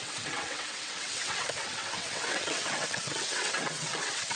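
Rice poured from a large aluminium bowl into a big pot of boiling water, splashing in over a steady hissing bubble of the boil.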